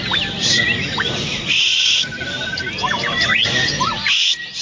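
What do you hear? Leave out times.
White-rumped shama (murai batu) singing: loud, clear whistled phrases with rising slurred notes.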